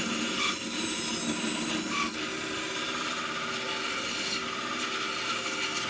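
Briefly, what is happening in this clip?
Bandsaw running while its blade skims and cuts a wooden shoe last, shaping the block in light passes.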